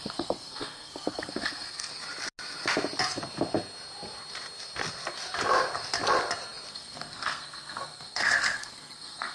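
Kitchen knife cutting kernels off a fresh corn cob over a stainless steel bowl: spells of crisp cutting and scraping with light clicks, about four of them a couple of seconds apart.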